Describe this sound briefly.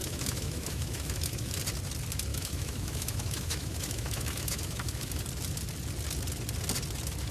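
Wood fire blazing: a steady low rush of flames with frequent sharp crackles and pops from the burning wood.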